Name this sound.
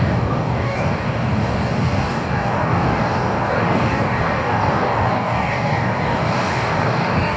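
jet airliner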